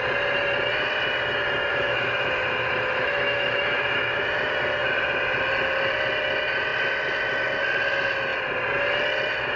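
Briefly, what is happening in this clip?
Hydraulic pump of a 1/14-scale Magom HRC CAT 330D RC excavator giving a steady, high-pitched whine while the boom and bucket work.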